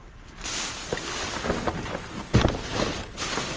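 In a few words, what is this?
rustling debris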